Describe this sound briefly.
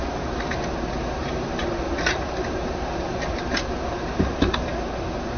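Light metal clicks and clinks of magnetic welding squares and small sheet-metal pieces being shifted and set down on a metal table.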